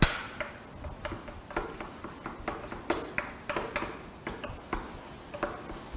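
Kitchen knife chopping garlic very fine on a cutting board: irregular sharp taps, about two or three a second, the first the loudest.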